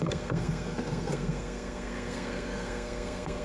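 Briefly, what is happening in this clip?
Steady electrical mains hum, broken by scattered sharp clicks and small knocks as the hinged cabin doors of a large radio-controlled model Beaver airplane are handled, opened and shut.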